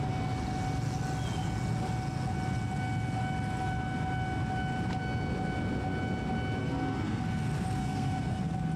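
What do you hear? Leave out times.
Level-crossing warning bell ringing steadily over the low rumble of waiting motorcycles and auto-rickshaws.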